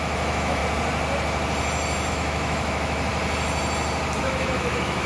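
Ship's engine-room machinery running with a loud, steady drone.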